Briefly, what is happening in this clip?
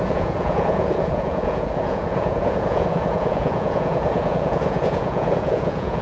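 Express passenger coach running at high speed, heard at its open door.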